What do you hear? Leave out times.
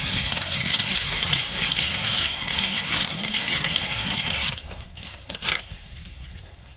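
Hand ice auger boring a hole through lake ice.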